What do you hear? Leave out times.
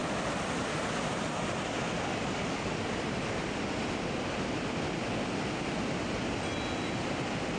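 Steady rush of fast-flowing floodwater.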